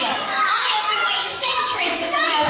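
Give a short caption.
Many children's voices calling out and chattering at once in a large hall.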